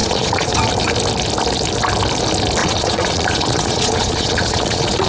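Pot of garlic butter sauce bubbling at a boil: a steady hiss with scattered small pops.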